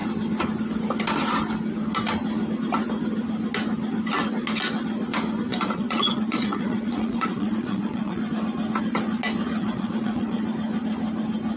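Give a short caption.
A utensil stirring cooked sticky rice in a rice cooker's metal inner pot: irregular light clicks and taps against the pot, over a steady low hum.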